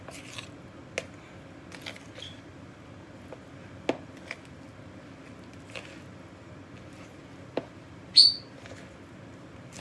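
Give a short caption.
Hands kneading ground ham with seasonings in a plastic bowl.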